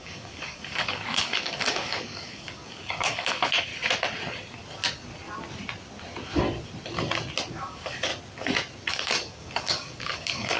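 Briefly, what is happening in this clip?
A sheet of paper being folded and creased by hand: irregular rustling and crinkling with many small sharp crackles.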